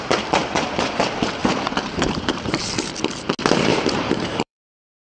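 Rapid gunfire: a long string of shots, several a second, for about four and a half seconds. Then the sound cuts out completely for about a second.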